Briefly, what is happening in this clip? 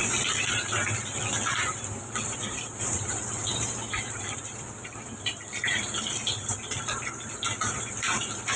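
Onion and capsicum sizzling in hot oil in a frying pan, stirred with a wooden spatula that scrapes and knocks against the pan.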